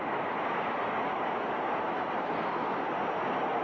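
Boxing arena crowd cheering in a steady, unbroken din at the knockout of a heavyweight title fight.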